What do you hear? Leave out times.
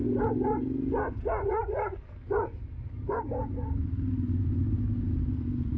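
Yamaha Ténéré 700's parallel-twin engine running steadily while the bike is ridden.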